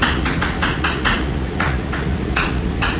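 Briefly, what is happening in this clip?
Chalk writing on a blackboard: a long run of short, sharp taps and scratches as words are written, over a steady low room hum.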